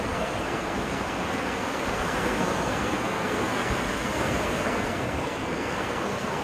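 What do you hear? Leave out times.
Waves breaking and washing onto a freshwater lake beach: a steady rush that swells and eases.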